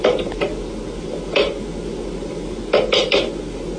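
Wooden whack-a-mole cat toy clacking as a cat bats its paw-shaped levers and toy mice pop up through the holes: sharp wooden clicks, some in quick runs of two or three.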